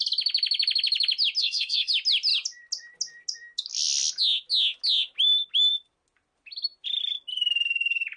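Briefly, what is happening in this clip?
Budgerigars singing: runs of rapid, repeated chirps and trilling chatter.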